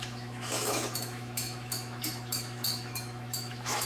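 A person eating noodles and broth from a small bowl held up to the mouth: a quick run of short, sharp eating sounds, about four a second, in the middle, with a longer swell about a second in and another near the end. A steady low hum runs underneath.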